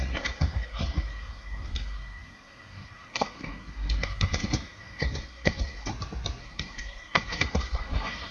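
Computer keyboard being typed on: irregular, fairly quiet key clicks as a word or two is entered.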